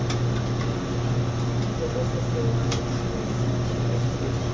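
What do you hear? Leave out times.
Light metallic clicks and clinks of a ball-end hex driver working the screws that fasten a rheometer's upper heated plate.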